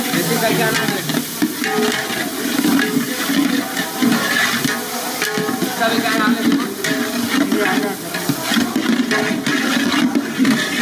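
A long metal ladle stirring, scraping and knocking in a huge pan of bubbling curry, with water poured into the pan, over a hiss of wood-fire cooking and the chatter of workers in the background.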